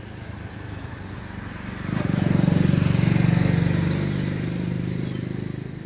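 A motor vehicle engine passing by: it swells up about two seconds in, runs loudest for a moment, then slowly fades away.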